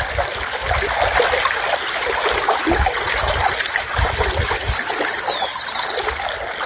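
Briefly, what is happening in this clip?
Shallow river running over a riffle, a steady gurgling flow.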